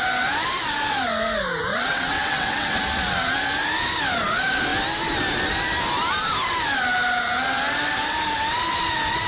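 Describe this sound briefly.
FPV racing quadcopter's brushless motors and propellers whining, the pitch rising and falling with the throttle.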